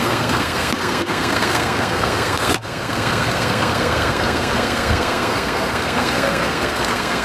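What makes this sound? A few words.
floodwater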